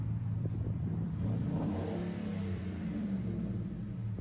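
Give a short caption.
Ford F-150's 5.4L Triton V8 running through a Flowmaster Super 44 muffler, blipped repeatedly: about six quick revs rise over the idle in the first two-thirds.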